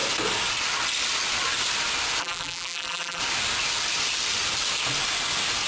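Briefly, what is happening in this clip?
Steak pieces sizzling steadily in a hot pan in their own juices.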